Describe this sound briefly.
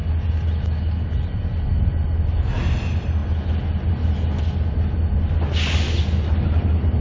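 A pair of EMD GP20 diesel locomotives running close by, their low engine drone growing louder.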